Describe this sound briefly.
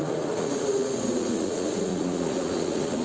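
Moscow Metro train arriving at an underground station.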